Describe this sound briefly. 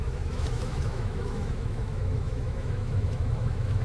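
Honeybees from an opened nuc colony buzzing in a steady drone over a constant low rumble, with a few faint clicks.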